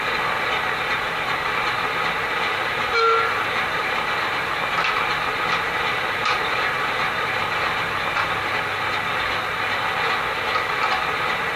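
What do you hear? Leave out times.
Bachmann Class 08 shunter model's DCC sound decoder (Legomanbiffo sound file) playing the shunter's diesel engine idling steadily through the model's small speaker. A few sharp clanks come through it.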